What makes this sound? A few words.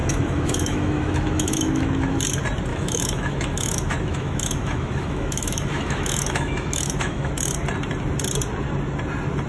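ratchet wrench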